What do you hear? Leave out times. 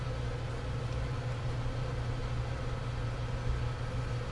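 Steady low hum of background machinery.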